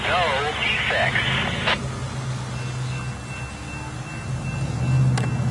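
Diesel locomotive approaching at the head of a freight train, its engine a low steady drone that grows louder near the end. For the first two seconds a voice with rising and falling pitch is heard over it, cut off by a sharp click.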